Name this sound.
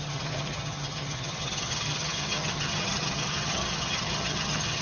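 jeep engine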